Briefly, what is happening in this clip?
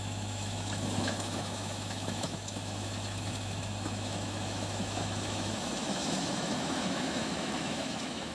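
Eicher 480 tractor's diesel engine running while its tipping trailer dumps a load of rock and soil, which slides out with a long rushing, rattling noise. Later come several sharp knocks over the engine running more quietly as the tractor moves off.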